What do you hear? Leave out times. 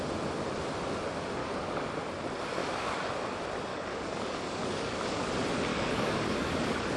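Ocean surf breaking and washing up a pebble beach, a steady loud rushing noise.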